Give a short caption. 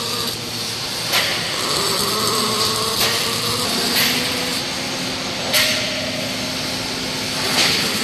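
Welding robot's arc hissing and crackling steadily over a low machine hum.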